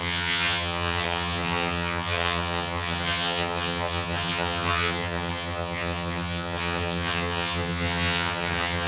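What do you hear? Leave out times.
Feet splashing through shallow water while wading, with a steady rumble of wind on the microphone.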